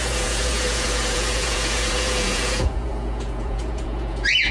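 A single short, sharp cockatiel call near the end, the loudest sound here. It follows a steady hiss that stops abruptly about three seconds in.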